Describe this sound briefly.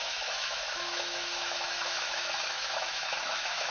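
Kitchen tap running a steady stream of water into a rice cooker's inner pot, filling it to rinse the rice.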